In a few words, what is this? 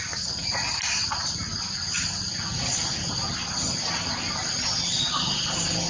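insects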